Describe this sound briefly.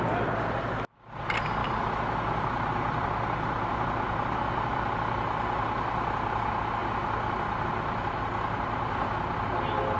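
Steady, loud vehicle engine noise at a roadside.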